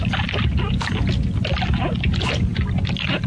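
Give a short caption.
Steady low rush of water and wind around a small outrigger fishing boat, with scattered clicks and knocks as a freshly caught red bigeye fish is handled on its hand line.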